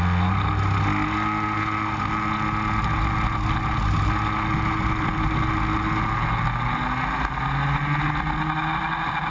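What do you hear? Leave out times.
Comer cadet kart's small two-stroke engine heard onboard.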